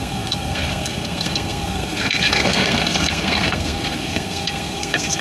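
Light rustling of a stereo wiring harness and scattered small plastic clicks as gloved hands plug crimped wire connectors together.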